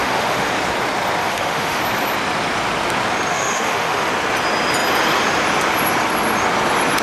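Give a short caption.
Road traffic going past: a steady rush of tyre and engine noise.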